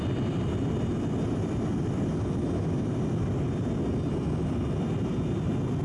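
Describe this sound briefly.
Cabin noise of an ATR 42-600 twin turboprop in flight, descending toward landing: a steady, unchanging drone from the propellers and engines, with a thin constant whine above it.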